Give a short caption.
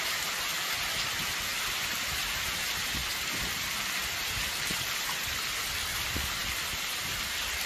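Heavy rain pouring down: a steady, even hiss of countless drops.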